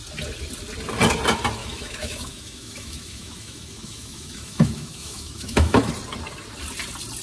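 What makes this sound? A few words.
water tap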